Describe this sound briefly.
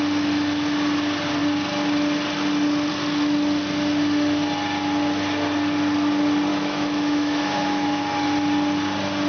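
FBST-220 milling-and-cant sawmill line running, its electric-motor-driven cutter heads milling thin logs into squared cants. A loud, steady machine hum with one strong constant tone under the hiss of cutting.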